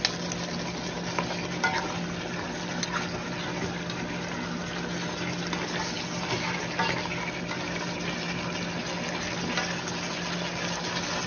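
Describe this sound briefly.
Thick beef stew bubbling and sizzling in a wide pan at a steady simmer, with a few light clicks of a ladle and spoon stirring in the sauce. A steady low hum runs underneath.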